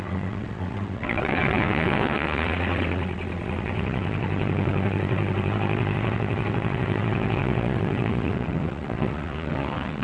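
Propeller aircraft's piston engine running, a steady, fast-pulsing drone. A loud rush of noise comes in about a second in and lasts a couple of seconds, the loudest part, with two shorter rushes near the end.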